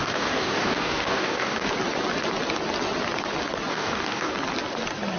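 Light rain pattering: a steady hiss dotted with many small, irregular drop ticks.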